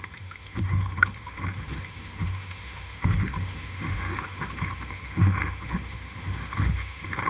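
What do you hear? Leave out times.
Whitewater rapids rushing around an open canoe as it runs through, with irregular low thumps and splashes against the boat.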